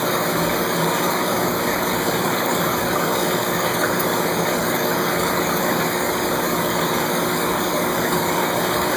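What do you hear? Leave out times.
Aquarium filter and pump running steadily, water rushing with a low steady hum.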